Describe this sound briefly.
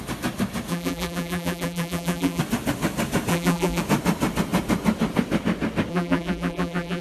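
Steam train of coaches hauled by a Black 5 locomotive crossing overhead.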